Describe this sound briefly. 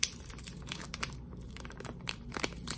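Packaging handled by hand: a cardboard gift box opened and a clear plastic bag and wrapping crinkled and rustled, with scattered taps and clicks.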